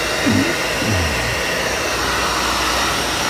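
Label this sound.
hair dryer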